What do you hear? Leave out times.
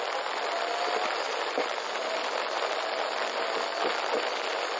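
Steady road and air noise inside a moving car's cabin, with a faint whine and a few light clicks.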